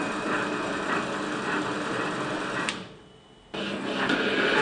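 Bernardo Profi 400 V metal lathe running under power feed while a single-point threading insert cuts a thread on a steel bar: a steady motor and change-gear whine with faint regular knocks. The owner says it is a little noisier because the swapped change gears don't mesh quite as they should. The sound breaks off abruptly for under a second about three seconds in, then comes back louder.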